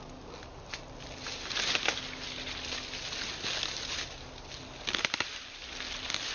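Dry dead branches and brush rustling and cracking as a dead tree is pulled and shaken by hand, with a cluster of sharp snaps about four and a half seconds in. A faint steady low hum runs underneath.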